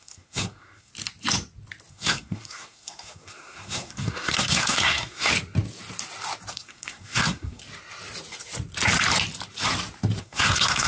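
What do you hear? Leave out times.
Hands squeezing and kneading clear glossy slime: sticky squishing and crackling in irregular clusters, with short pauses between squeezes.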